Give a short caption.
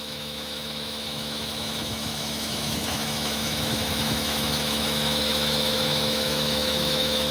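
Table saw ripping a long board.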